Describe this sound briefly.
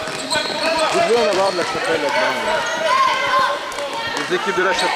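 A basketball being dribbled and bounced on a gym floor, in repeated knocks, over voices of players and coaches calling and shouting throughout.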